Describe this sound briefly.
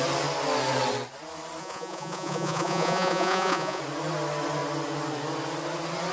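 Quadcopter drone motors and propellers buzzing: a steady hum of several tones that wavers up and down in pitch as the rotor speed changes.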